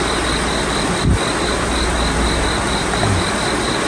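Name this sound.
cricket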